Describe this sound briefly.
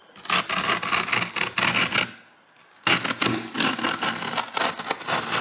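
Cardboard shipping box being handled and turned over.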